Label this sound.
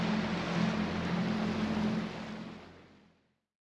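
motorboat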